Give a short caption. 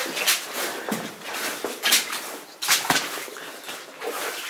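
Footsteps crunching and scuffing on loose rock and gravel, uneven and irregular.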